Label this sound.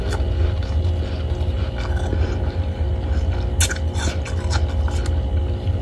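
freezer frost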